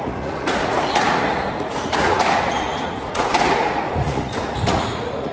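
Squash rally: the ball smacking off rackets and the front wall, a hit every half second to second, each one echoing briefly around the court.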